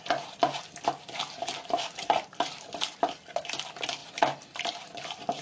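A hand squeezing and mixing diced chicken in a thick egg and cornflour batter in a plastic bowl: a steady run of wet squelching strokes, about three a second.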